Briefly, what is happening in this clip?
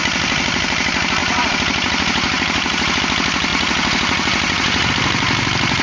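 Kubota RD 55 single-cylinder diesel engine running steadily with a fast, even firing beat, driving an NS 80 irrigation water pump, with water gushing from the pump's outlet.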